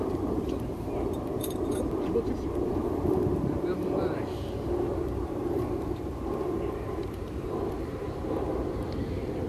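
Paramotor's engine and propeller droning steadily in flight.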